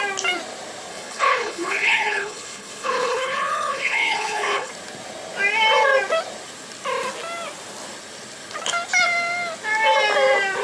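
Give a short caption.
Long-haired tortoiseshell-and-white cat meowing over and over, about a dozen short meows, each rising and falling in pitch.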